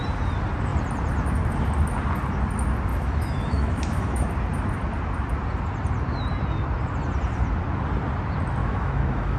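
Steady low outdoor rumble, with a small bird's short falling chirp repeating four times, about three seconds apart.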